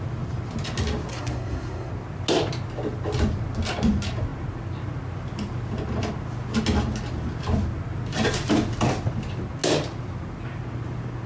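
A crow moving about on wooden perches: scattered taps and knocks, with two sharp knocks about two and a half seconds in and again about nine and a half seconds in, over a low steady hum.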